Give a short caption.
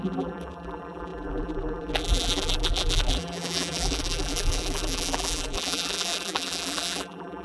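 Electric arc welding on a metal bracket.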